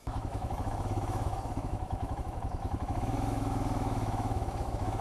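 Royal Enfield Himalayan's single-cylinder engine running as the bike is ridden, a steady stream of rapid, even firing pulses. It comes in suddenly just after the start.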